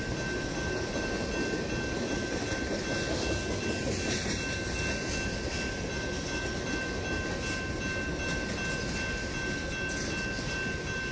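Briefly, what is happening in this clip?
Freight cars of a long mixed freight train rolling past close by, their steel wheels running on the rail in a steady loud rumble, with two thin steady high-pitched tones above it.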